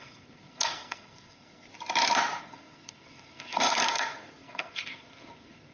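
Multifix E1R mechanical calculator being cleared: a sharp click about half a second in, then two short metallic clatters of its clearing mechanism, followed by a few lighter clicks.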